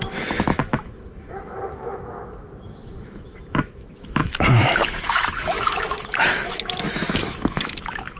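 Water splashing and sloshing as a large wels catfish thrashes at the surface beside a float tube and is grabbed by hand by the lower jaw. The splashing is light at first and becomes busier from about four seconds in, where the loudest splash comes.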